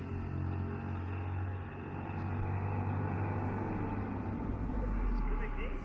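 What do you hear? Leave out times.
Road traffic going by on a street: vehicle engine and tyre noise that swells and fades several times as cars pass, over a steady low rumble.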